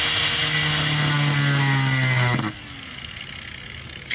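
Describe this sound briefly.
A handheld high-speed power cutting tool rough-cutting an opening in a C5 Corvette's body panel for a Z06 rear brake vent.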